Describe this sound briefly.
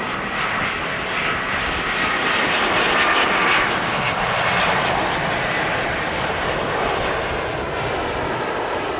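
Airbus A350-900's Rolls-Royce Trent XWB turbofans on final approach to landing, a steady jet rumble with a faint falling whine as the aircraft passes. The noise eases as it flies on toward the runway.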